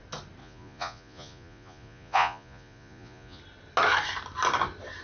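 Metal spoon stirring and scraping a dry, coarse pickle spice mix in a stainless steel bowl: a few short scrapes, the sharpest about two seconds in, then a longer, louder scraping rustle about three and a half seconds in.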